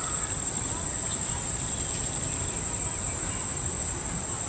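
Insects droning outdoors in a single steady high-pitched tone, over a low background rumble.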